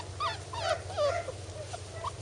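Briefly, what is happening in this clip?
Five-week-old puppies whimpering and yipping.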